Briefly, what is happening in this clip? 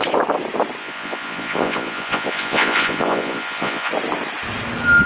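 Wind buffeting the microphone outdoors, with scattered light clicks and knocks.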